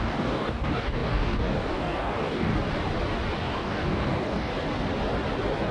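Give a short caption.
Freefall wind rushing over the camera microphone, a steady loud roar with two brief dips.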